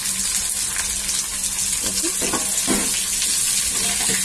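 Sliced onions and green chillies sizzling in hot oil in a kadai: a steady frying hiss, with a few light clicks from stirring.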